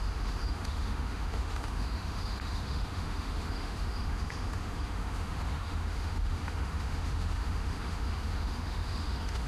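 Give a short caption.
Steady rain falling with a low rumble underneath. Birds chirp in quick, high trills in stretches over it.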